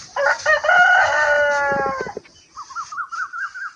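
A rooster crowing once: a few short notes, then a long drawn-out call of about two seconds. It is followed by a quick run of short, rising-and-falling chirping calls.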